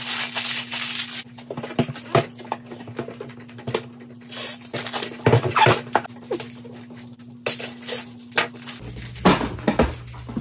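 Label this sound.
plastic wrap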